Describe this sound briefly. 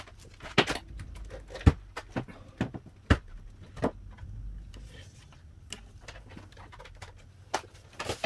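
Irregular small clicks and taps of hand tools and phone parts being handled during a phone screen replacement.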